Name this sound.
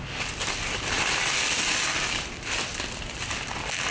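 plastic wrap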